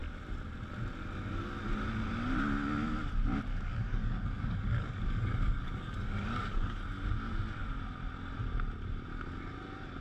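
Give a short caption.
Dirt bike engine running as the rider rides a dirt trail, its pitch rising and falling with the throttle and revving up noticeably a few times.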